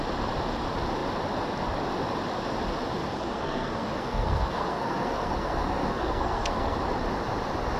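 Creek water rushing steadily over a riffle, an even hiss with no change throughout.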